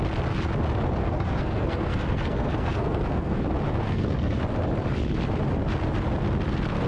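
Heavy wind noise buffeting the microphone of a Harley-Davidson V-Rod motorcycle at steady road speed in the rain, with the bike's engine and tyres on the wet road running beneath it.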